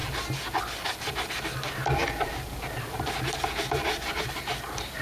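Hands rubbing and pressing paper flat onto book pages, giving soft paper rustles and scrapes, with one sharp tap about one and a half seconds in.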